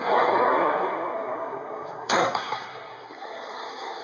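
A single AR-15 rifle shot about two and a half seconds in: one sharp crack with a short trailing echo. Before it, a rushing noise that slowly fades.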